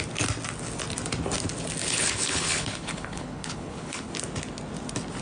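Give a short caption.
Scissors cutting and slicing packing tape on a cardboard parcel, with tape ripping and cardboard and paper rustling in irregular scrapes and tears.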